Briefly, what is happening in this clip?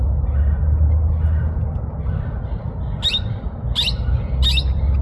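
A pair of small parrots calling while mating.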